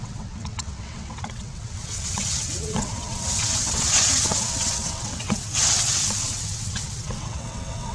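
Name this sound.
leaves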